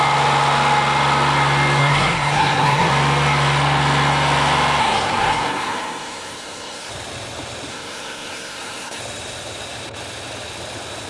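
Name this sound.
tractor engine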